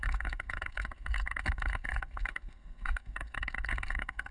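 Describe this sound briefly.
Cyclocross bike rattling and jolting over a rough dirt singletrack, picked up by a camera mounted on the handlebars, with tyre noise and wind buffeting.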